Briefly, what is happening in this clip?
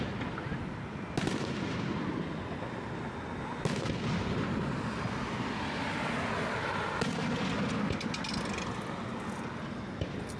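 Aerial firework shells bursting one after another.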